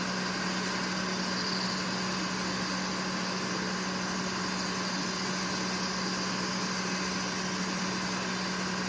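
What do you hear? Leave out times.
Circular sawmill running steadily, its power unit and big circular head saw spinning with a steady hum that does not change in level.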